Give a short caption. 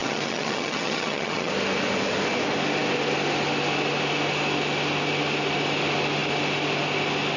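A high-pressure washer's motor and pump running steadily under a steady hiss of water spray.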